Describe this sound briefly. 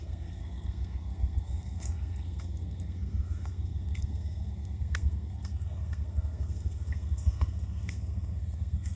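Steady low rumble of a vehicle on the move, its road and wind noise heard from inside the cabin, growing slightly louder, with scattered small clicks over it.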